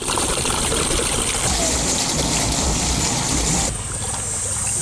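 Water swirling and gurgling as it pours down into an upright pipe, a rushing sound that softens and thins about four seconds in.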